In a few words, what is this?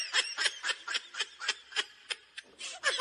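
laughter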